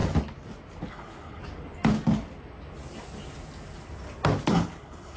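A plastic soft-drink bottle being flipped and landing on a tabletop three times. Each landing is a thud followed quickly by a second knock as the bottle fails to stay upright.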